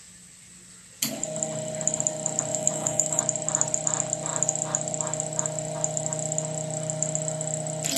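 Minn Kota RipTide trolling motor's electric motor, wired straight to a 12-volt battery with its control board bypassed, starts suddenly about a second in and runs with a steady hum and a high whine, the propeller spinning in air, then cuts off near the end and winds down. The motor running on direct power shows that the control board is the faulty part.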